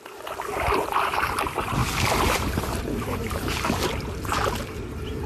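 Shallow muddy water splashing and sloshing in flooded grass, a run of small irregular splashes over a steady rushing hiss.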